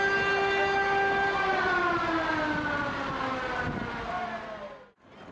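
A loud siren-like tone, full of overtones, holds a steady pitch, then slides slowly down over about three seconds as if winding down. It cuts off suddenly near the end, and a steady engine and street noise follows.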